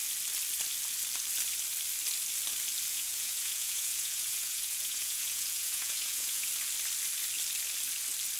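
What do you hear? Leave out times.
Pork belly slices and whole garlic cloves sizzling steadily on a hot tabletop grill pan, a constant frying hiss with scattered small pops.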